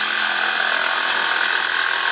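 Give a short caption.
Electric jigsaw running steadily while its reciprocating blade cuts through a wooden panel board (plywood or blockboard, 'triplek/triblock').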